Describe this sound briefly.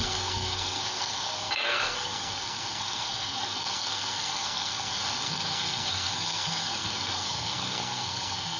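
Onion, cooked potato, trout chunks and spring onions frying in a non-stick pan with a steady sizzle.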